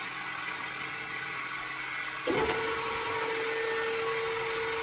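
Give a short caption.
Water running from a plastic hose into a muddy hole beside a toy-scale borewell drilling rig.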